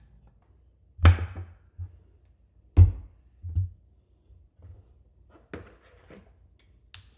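A few irregular thunks and taps of kitchen work on a cutting board. The two heaviest come about one and a half and three seconds in, and lighter clicks and taps follow near the end.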